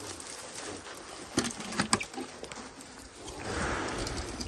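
African elephants feeding on thorny branches right beside the microphone: a few sharp cracks of twigs breaking, then a breathy rush at about four seconds as a trunk comes up against it.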